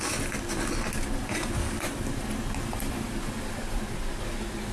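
Light, irregular clicks and taps of kitchen utensils, about one or two a second, as salt is spooned in for the dipping sauce.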